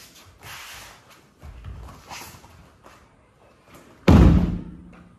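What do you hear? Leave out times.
A judoka thrown during nage no kata lands on the tatami with a breakfall.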